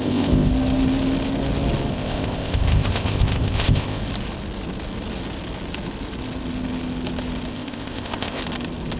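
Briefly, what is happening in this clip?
Mazda RX-8's twin-rotor rotary engine running while driving through torrential rain, with heavy rain hitting the car and tyres hissing through standing water.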